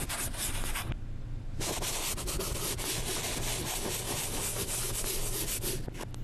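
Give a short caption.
Chalk rubbing rapidly back and forth on a blackboard, shading in a drawing with dense scratchy strokes, played in reverse.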